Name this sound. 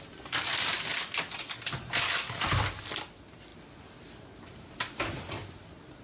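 baking tray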